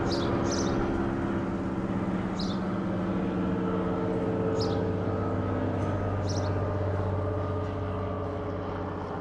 Laneway-1965 Main Street, VIVO Media Arts Centre
Dogs barking, birds, occasional traffic